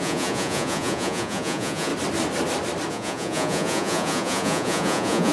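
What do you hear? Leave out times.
Coarse sandpaper, by the sound of it the 80 grit just chosen, rubbed by hand over body filler on a pickup cab's sheet-metal panel in fast, steady strokes, feathering the edges of the filler.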